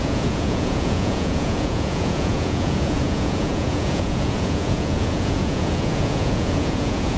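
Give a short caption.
Grain-cleaning sieve machines running: a loud, steady rushing noise.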